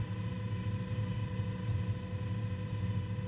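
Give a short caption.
Camera drone's propellers whining steadily while it hovers: an even, unchanging drone of several pitched tones over a low hum.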